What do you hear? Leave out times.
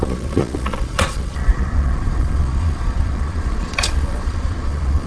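Steady low rumble of wind on the microphone, with scattered sharp clicks of metal kitchen tongs.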